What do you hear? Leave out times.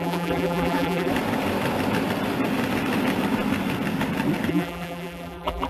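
Model railway goods train of vans running past close to the track.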